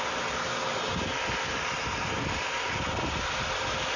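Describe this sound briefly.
Electric rug-scrubbing machine running steadily as it is pushed over a wet, shampoo-foamed rug.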